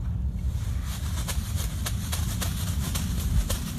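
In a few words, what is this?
plastic bag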